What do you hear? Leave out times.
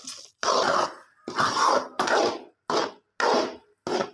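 A perforated steel spoon scraping around a metal karahi, stirring a thick, grainy mix of grated carrot, semolina and just-added sugar.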